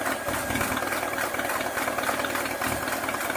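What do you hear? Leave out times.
Small gasoline engine running steadily on a homemade bandsaw sawmill during a test run with no log in it, with a steady high whine over the engine.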